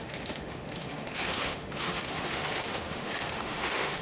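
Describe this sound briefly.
Wig packaging bag crinkling and rustling as it is handled.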